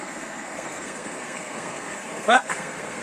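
A muddy, fast-flowing canal of running water, giving a steady rushing noise.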